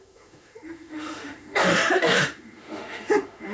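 A person coughing: two loud, harsh coughs about half a second apart, then a shorter one near the end.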